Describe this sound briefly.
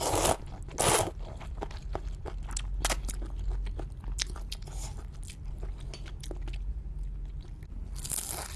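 Close-miked eating: steady chewing and biting with many short crunches, a few louder crunches standing out, from a person eating spicy luosifen rice noodles and crisp fried pieces.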